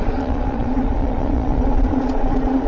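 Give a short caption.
Eahora Juliet e-bike under way.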